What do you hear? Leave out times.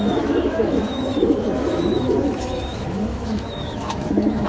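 Fancy pigeons cooing over and over, each coo a low call that swells and falls. Faint high chirps sound behind them.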